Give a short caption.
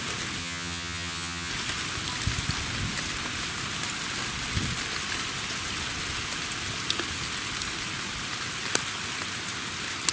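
Steady rain falling, an even hiss.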